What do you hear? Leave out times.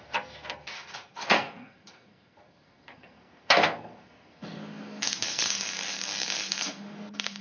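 Sheet-metal panels being handled and set on a steel Land Rover grille, with scattered clicks and knocks.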